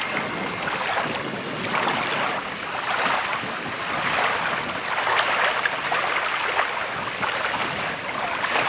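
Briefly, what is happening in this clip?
Gusty wind buffeting the microphone in uneven gusts. Under it runs the faint thin whine of the Carbon-Z Cub's electric motor and propeller as the model flies over.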